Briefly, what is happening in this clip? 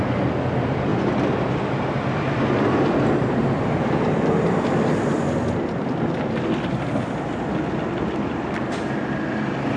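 Heavy road traffic on the move: trucks and cars run and pass close by, a steady mix of engines and tyre noise.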